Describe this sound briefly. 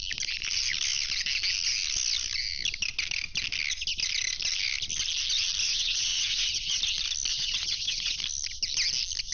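Swiftlet caller track: a dense, unbroken chorus of high twittering swiftlet chirps at a steady level, played to lure swiftlets into a swiftlet house.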